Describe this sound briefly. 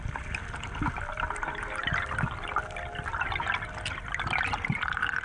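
Underwater sound picked up by a diving camera: a steady wash of water with many scattered sharp clicks and crackles.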